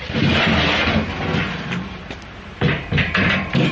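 Metal loading ramps scraping and sliding against a pickup's tailgate, then a few sharp metal clanks near the end as they are set in place.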